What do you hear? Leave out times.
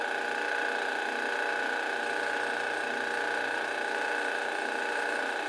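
Drill press running steadily with a carbide bit boring into a steel pistol slide, a steady high whine throughout.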